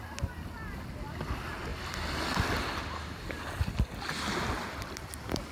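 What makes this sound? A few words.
waves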